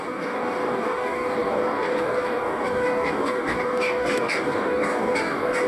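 VL80T electric freight locomotive approaching at the head of a freight train: a steady hum and running noise that grows slowly louder, with a run of short high chirps over it from about a second in, thickest in the middle.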